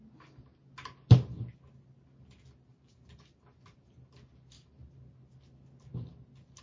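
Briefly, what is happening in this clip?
Light clicks and taps of a tool and metal parts as the action screws of a Browning AB3 rifle are tightened back into the stock.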